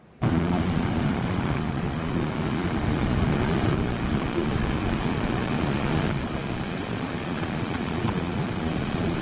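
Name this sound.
ocean surf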